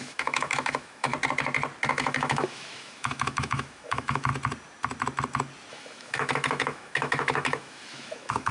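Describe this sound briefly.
Nuphy Halo75 keyboard with TTC Silent Bluish White switches being typed on fast, a quiet, soft, bubbly keystroke sound.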